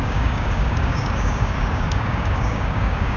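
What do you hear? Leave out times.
Outdoor ambience: a steady low rumble with faint, scattered high chirps of birds.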